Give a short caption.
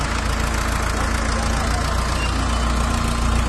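Tractor diesel engine running steadily at idle with a low chugging.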